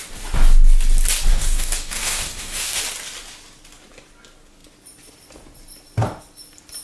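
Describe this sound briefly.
Crinkling and rustling of trading-card packaging and cards being handled, with scattered small clicks.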